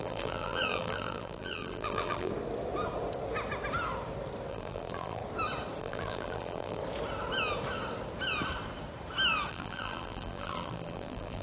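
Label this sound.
sky noise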